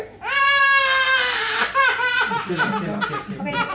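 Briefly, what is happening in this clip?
A toddler crying hard while getting an injection in the arm.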